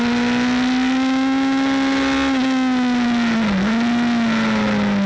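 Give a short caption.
A race motorbike's engine heard from on board, its pitch rising and falling smoothly as the rider works through the corners.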